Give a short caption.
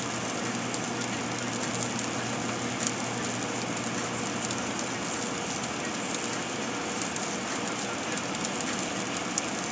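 Steady road noise inside a car's cabin while cruising: tyres hissing on wet pavement over a constant low engine and drivetrain drone.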